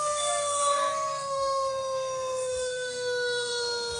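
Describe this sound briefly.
Fire engine siren winding down, a single wailing tone sliding slowly and steadily lower in pitch.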